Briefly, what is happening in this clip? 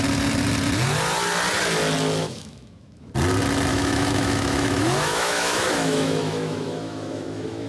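Pickup truck engine at full throttle on a drag run, its pitch climbing and dropping back again and again as it shifts through the gears.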